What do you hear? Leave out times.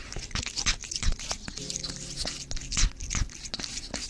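Cat licking a squeeze-tube cat treat right at a binaural microphone: a fast, continuous stream of wet licking and smacking clicks.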